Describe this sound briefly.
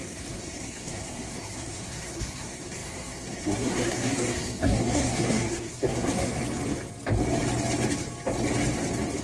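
Top-loading washing machine filling, water pouring into the drum onto the clothes.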